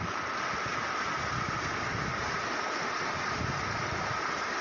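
Fast floodwater rushing over a submerged path and breaking white around a metal railing: a loud, steady rush of water.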